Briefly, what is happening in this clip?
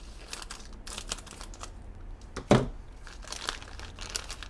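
Thin clear plastic Happy Meal toy bag crinkling as it is handled and torn open.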